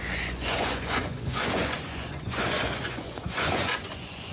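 A person in socks bouncing on a trampoline: a steady series of landings on the mat, roughly one a second.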